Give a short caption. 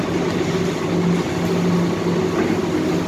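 Steady mechanical hum of supermarket refrigerated display cases and ventilation, with a low held tone that swells and fades a little.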